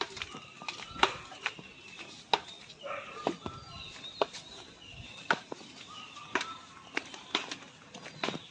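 Footsteps in flip-flops slapping on a wet, muddy path, about two steps a second, with faint bird calls in the background.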